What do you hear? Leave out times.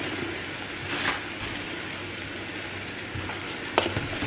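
Soup boiling in a stainless steel stockpot, a steady bubbling hiss, with a spoon stirring and knocking against the pot in scattered clinks and taps.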